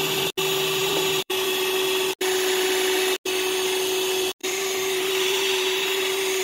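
Electric hand mixer running at top speed, a steady motor whine, whisking eggs and sugar into a thick white foam for sponge batter. The sound cuts out briefly about every second.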